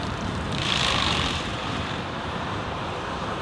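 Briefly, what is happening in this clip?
Vermeer FT300 forestry tractor running under load, its drum mulcher head grinding through trees and brush. The shredding swells loudly several times as the head bites into wood.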